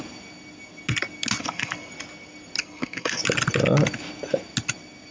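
Typing on a computer keyboard: irregular, separate keystrokes as a name is typed.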